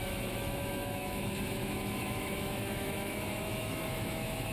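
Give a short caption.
Mazda Miata race car's four-cylinder engine heard from inside the cabin, running hard at high revs, its pitch climbing through the gears.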